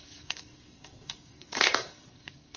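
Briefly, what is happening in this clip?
A deck of tarot cards being shuffled in the hands.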